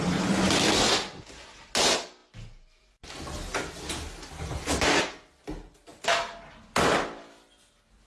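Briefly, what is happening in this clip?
Balloons bursting one after another, about two dozen sharp bangs at irregular intervals, mixed with knocks and clatter from homemade wooden balloon-popping contraptions swinging and striking.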